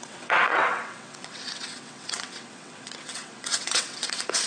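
Whole spices being handled into a small metal mesh spice ball: a short rustle about half a second in, then a cluster of small metallic clicks and rattles near the end as the ball is closed.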